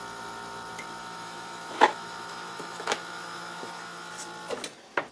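Dehumidifier's refrigeration compressor humming steadily while the blower fan stays silent, with two sharp clicks a little past one and a half and two and a half seconds in. The hum cuts off about four and a half seconds in, followed by a few light knocks.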